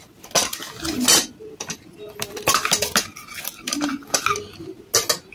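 Hands squeezing and mashing wet white clay paste in a stainless steel bowl, with irregular wet squelches and sharp scrapes and clinks against the metal.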